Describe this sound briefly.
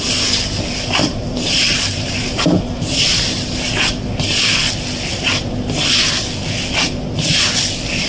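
Gloved hands kneading a raw ground-meat embutido mixture in a bowl.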